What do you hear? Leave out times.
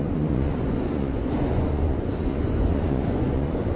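A New York City subway train pulling into the station: a loud, steady rumble of steel wheels on the rails.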